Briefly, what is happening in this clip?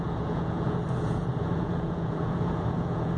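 Diesel car cruising steadily at about 100 km/h, heard from inside the cabin: a constant low engine hum at around 2000 rpm mixed with even road and wind noise.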